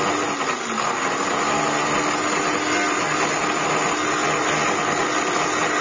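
Electric blender's grinding cup running, milling dried green walnut hulls into a fine powder. The motor's hum sags in pitch briefly about half a second in and again near the end.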